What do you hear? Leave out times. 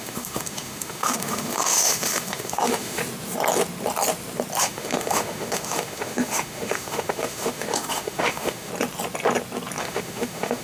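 Close-miked chewing of deep-fried, breadcrumb-coated Japanese curry bread, the crisp fried crust crackling between the teeth.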